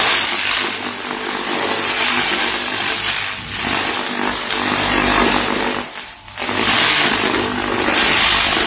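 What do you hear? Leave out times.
Handheld 1500 W laser cleaning head firing onto rusty steel.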